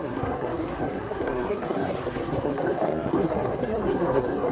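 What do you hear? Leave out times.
Steady rumble of a vehicle driving.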